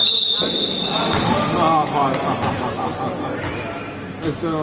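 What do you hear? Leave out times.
Basketball game in a gymnasium, echoing in the hall: players' and coaches' voices calling over one another, with the ball bouncing on the court.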